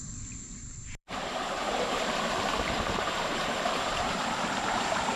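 Water rushing steadily out through a freshly dug cut in a beaver dam, draining a flooded field. It comes in abruptly about a second in, after a brief dropout, replacing a quieter outdoor background.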